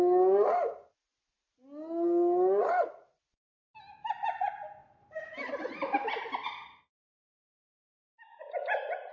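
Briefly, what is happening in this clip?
Spotted hyena calling.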